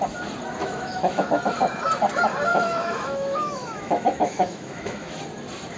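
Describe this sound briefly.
Aseel roosters clucking in short quick bursts of three to five clucks, several times over.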